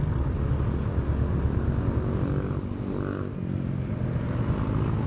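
Motorcycle engine running steadily at low speed, heard from the rider's seat, with a steady rushing noise over it.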